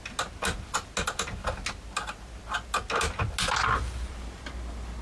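Quick, irregular light clicks and taps of a small metal open-end wrench against the metal parts of a radio-controlled car's chassis as the ride-height adjuster is set. The clicks are dense for about four seconds, then thin out.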